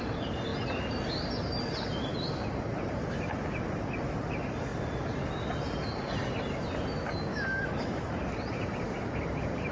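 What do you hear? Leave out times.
Outdoor ambience of birds chirping on and off.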